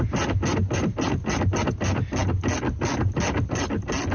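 Small hand ratchet with an extension and socket clicking steadily, about five clicks a second, as it does up a dashboard panel screw.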